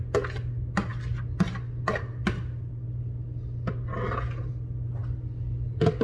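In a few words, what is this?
kitchen utensils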